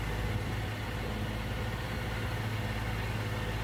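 Outboard motor running steadily, pushing a small aluminium boat along, with a steady low hum and no change in speed.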